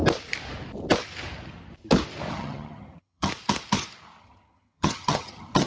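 Gunshots at an outdoor range, each sharp crack trailing off in a short echo. Single shots come about a second apart, then quick strings of three or four shots, broken by abrupt cuts between clips.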